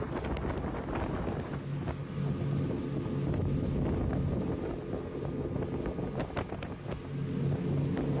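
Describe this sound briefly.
Motorboat engine running steadily under way.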